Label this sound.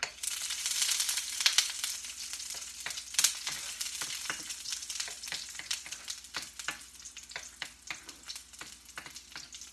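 frying garlic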